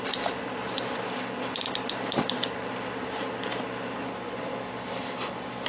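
Small metallic clicks and light scrapes of a steel caliper being handled and its sliding jaw moved while measuring a wheel bolt. A quick cluster of sharp ticks comes about two seconds in, and a few more near the end.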